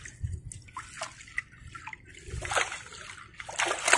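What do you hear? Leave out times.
Lake water splashing and trickling in irregular bursts as a long-handled dip net is worked through a net fish trap and lifted out.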